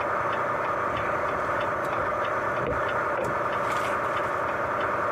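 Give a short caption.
Steady hum of a vehicle driving.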